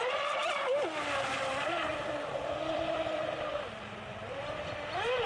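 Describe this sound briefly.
Radio-controlled speedboat's motor whining at speed, its pitch rising and falling with the throttle.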